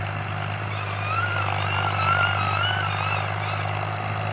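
Diesel tractor engine running with a steady low drone. From about a second in, a wavering high whistle-like tone rides over it for a couple of seconds.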